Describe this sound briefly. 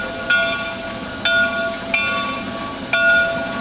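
Shay geared steam locomotive working past with a passenger train.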